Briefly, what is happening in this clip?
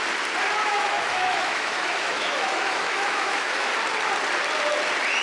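A large audience applauding steadily in a standing ovation.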